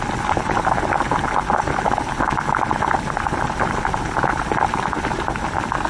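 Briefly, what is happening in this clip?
Thick tomato curry gravy bubbling at a simmer in a pan, a dense, steady crackle of small popping bubbles.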